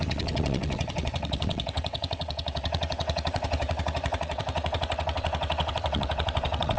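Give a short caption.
Deutz diesel engine of a custom motorcycle running with a rapid, even diesel clatter.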